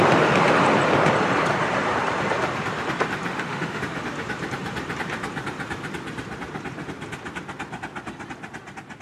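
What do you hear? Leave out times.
A 10¼-inch-gauge miniature steam train and its open passenger carriages running away along the track, with a fast, even rhythmic clicking from the wheels on the rails.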